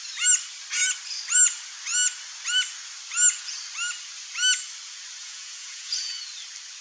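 Green-barred woodpecker calling a series of about eight loud, arched notes, roughly two a second, then a single falling note a second or so later, over a steady background hiss.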